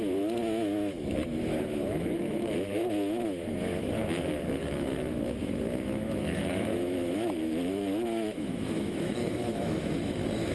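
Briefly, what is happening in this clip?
On-board sound of a 250-class motocross bike's engine at race pace, the revs climbing and dropping over and over through the gears.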